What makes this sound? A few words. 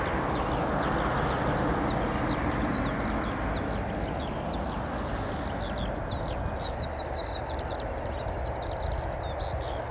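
birds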